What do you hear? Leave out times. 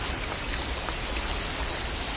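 Water trickling and lapping around a kayak on a slow river, with insects keeping up a steady high-pitched drone and a low rumble underneath.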